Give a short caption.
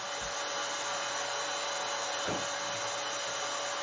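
Electric balloon inflator running steadily with a constant whine.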